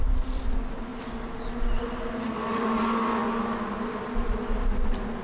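Dull low thumps from hands handling things on the desk, over a steady buzzing hum that swells in the middle and then fades back.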